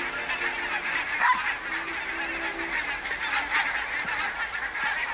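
Flock of wild geese flying overhead, many honking calls overlapping into a steady chorus, with one louder call about one and a half seconds in.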